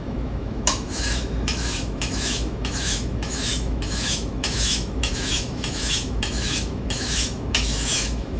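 Kitchen knife blade stroked back and forth across a wet whetstone: a rhythmic scraping of about two strokes a second, starting about half a second in. The front of the blade is being worked to raise a burr along the edge.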